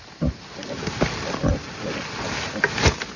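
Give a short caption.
Dry leaves, twigs and branches rustling and crackling as they are heaped and pressed down by hand, with frequent sharp snaps of small sticks.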